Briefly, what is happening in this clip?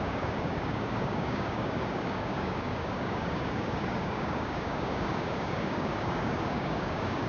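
Steady rushing of whitewater churning through the concrete channel of a river rapids raft ride.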